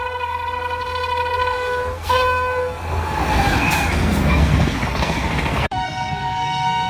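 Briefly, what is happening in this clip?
Indian Railways locomotive horns blowing long blasts in three separate takes.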